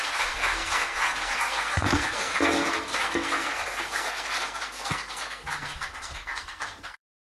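Audience clapping in a small room, thinning out gradually and then cut off suddenly near the end.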